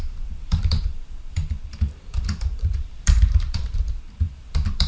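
Typing on a computer keyboard: irregular runs of keystrokes, each click carrying a dull low thump, with a brief pause about two seconds in.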